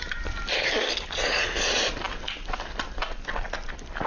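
Close-miked eating: a person biting into and chewing sauce-covered roast chicken, wet mouth sounds with many short clicks. The chewing is loudest for about a second and a half, starting about a second in.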